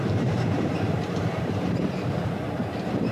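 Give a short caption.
Steady low rumble of a ferry under way, heard from on board, with a few sharp knocks or rattles.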